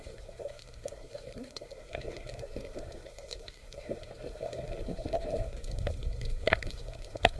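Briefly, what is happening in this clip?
Muffled underwater water noise picked up by a submerged camera.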